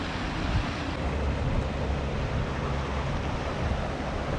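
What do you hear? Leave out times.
Wind buffeting the microphone.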